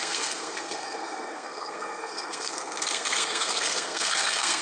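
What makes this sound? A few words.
rustling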